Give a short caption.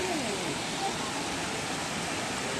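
Steady rush of falling water from a waterfall, with faint voices of people in the background.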